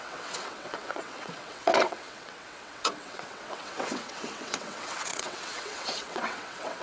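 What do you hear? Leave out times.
Handling noise from fishing tackle: scattered light clicks and taps.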